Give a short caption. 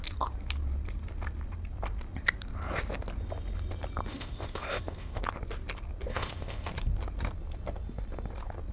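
Close-miked chewing and biting of soft roti dipped in dal makhani: frequent irregular wet mouth clicks, with crisp crunches here and there.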